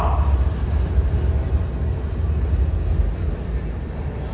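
Crickets chirping in a steady, high, even trill over a low, constant rumble.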